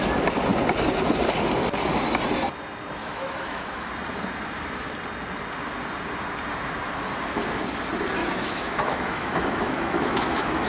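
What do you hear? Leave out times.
ČKD Tatra trams running on the tracks.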